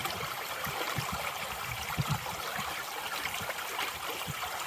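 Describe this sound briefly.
Shallow creek babbling steadily as it trickles over a small step of stones.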